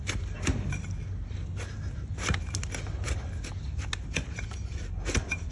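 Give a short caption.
A large flat hoof-trimming blade pared through a donkey's hoof horn on a wooden block.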